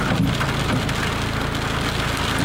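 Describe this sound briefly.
Heavy rain drumming on a car's roof and glass, heard from inside the car.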